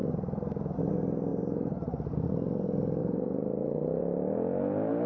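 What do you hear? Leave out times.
Sport motorcycle with an aftermarket exhaust riding slowly in heavy traffic, its engine pitch rising and falling with the throttle.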